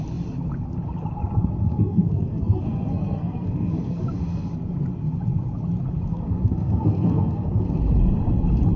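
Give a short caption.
Scuba diver breathing underwater through a regulator.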